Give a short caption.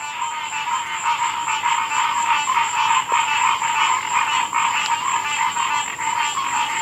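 A dense chorus of frogs calling at night, a fast pulsing din that never lets up, with a thin steady high-pitched whine running under it.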